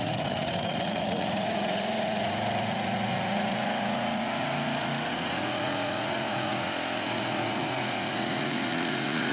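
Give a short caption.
Supercharged pulling truck's engine at full throttle during a pull.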